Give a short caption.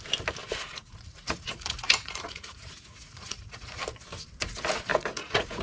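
Irregular light clicks, clinks and rattles of hand work on a car engine: small metal parts, fasteners and tools being handled as wiring and brackets are refitted.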